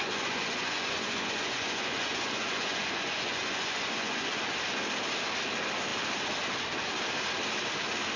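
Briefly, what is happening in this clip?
Big Thunder Mountain mine-train roller coaster cars running on the track, a steady rumble and rattle of the wheels.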